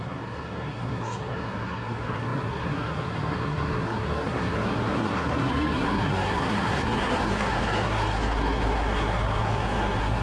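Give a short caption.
Diesel locomotive engines rumbling as a train approaches, growing steadily louder.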